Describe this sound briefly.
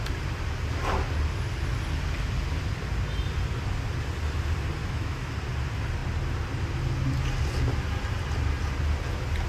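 Steady low background rumble, like traffic or a fan, with two brief eating sounds from a bowl of noodle soup.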